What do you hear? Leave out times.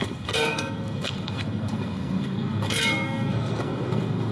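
Tape measure being handled while measuring: two short whirring sounds and a few sharp clicks over a steady low hum.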